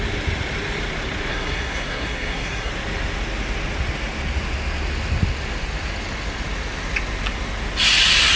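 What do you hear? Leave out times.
Black Mercedes-Benz hearse and funeral limousines driving slowly past, a low engine and tyre rumble.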